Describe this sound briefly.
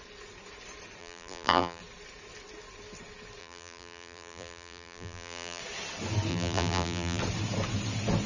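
Vegetables, onion and diced turkey frying in an electric multicooker pot. The sizzle is faint.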